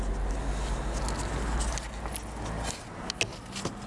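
Camera handling noise: wind buffeting the microphone as a low rumble that cuts off about three seconds in, then a few knocks and clicks from the camera being moved, the loudest near the end.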